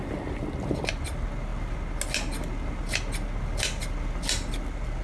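Metal kitchen scissors snipping kimchi in a pot: a series of short, sharp snips, six or seven in all, spread unevenly over a few seconds.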